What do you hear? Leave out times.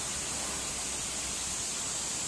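Petrol-engine pressure washer with a Honda GX690 engine running.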